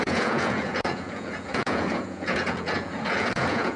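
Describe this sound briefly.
Komatsu PC220 hydraulic excavator working, its diesel engine running steadily under metallic squealing and clanking from its steel tracks and moving parts.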